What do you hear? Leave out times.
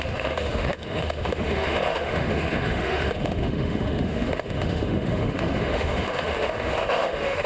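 Mountain bike riding fast down a dirt singletrack: steady rolling noise of the tyres on the trail, with the bike rattling and knocking over bumps throughout.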